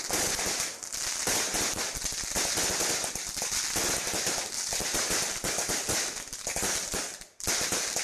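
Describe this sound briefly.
A 49-shot consumer fireworks battery (cake) firing in rapid succession: dense bangs with crackling stars between them.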